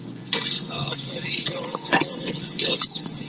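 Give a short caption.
Low, steady car-cabin noise with scattered light clicks and rustles.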